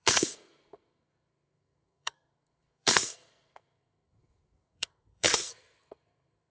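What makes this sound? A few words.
suppressed rifle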